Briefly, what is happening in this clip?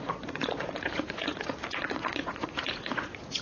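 Close-miked chewing of Kyoho grape jelly: wet, squishy mouth sounds with many sharp clicks and smacks.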